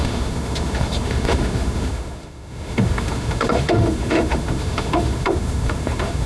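Spin-on oil filter being unscrewed by hand from a boat generator's engine: faint, irregular clicks and taps of hand and filter against the housing, most of them in the second half, with a brief drop to near silence about halfway.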